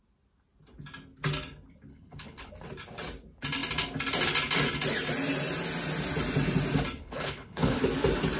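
Cordless drill/driver running slowly in short bursts, then steadily and louder from about three and a half seconds in, turning a bit hammered into a rounded-out bolt head to back out a stuck fender bolt.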